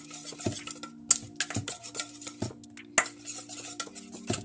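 A wire whisk beating a thin, runny flour batter in a stainless steel bowl: quick, irregular clicks and scrapes of the wires against the metal, several a second, over a steady low hum.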